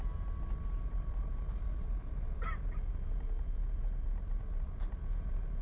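Steady low rumble and airflow noise inside the cabin of an Airbus A380 rolling along the ground, from its engines and the ground roll.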